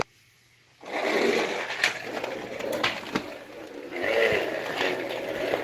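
Small plastic toy vehicle pushed by hand along a wooden floor: wheels rolling with a noisy whir and scattered clicks, swelling twice, after a second of near silence with one click.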